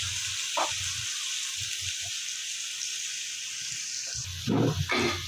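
Chopped red onion and garlic sizzling in hot oil in a nonstick kadhai while a wooden spatula stirs them: a steady frying hiss, with two brief louder scrapes of the spatula near the end.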